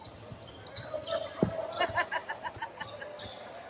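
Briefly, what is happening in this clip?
Youth basketball game on a hardwood court: a basketball being dribbled and bounced, sneakers squeaking on the floor, and players and spectators calling out, all echoing in a large gym.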